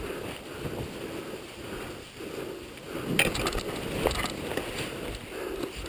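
Boots plunging into soft powder snow on a steep descent on foot: faint crunching steps about once a second, with a couple of sharper crunches around the middle.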